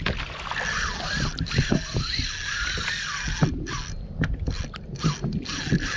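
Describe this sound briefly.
Water slapping against a kayak hull with wind rumbling on the microphone.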